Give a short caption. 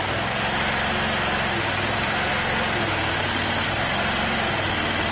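Small engine of a homemade tractor running steadily while the tractor drives.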